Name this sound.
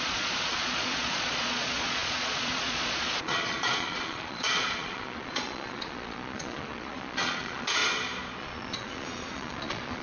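conveyor assembly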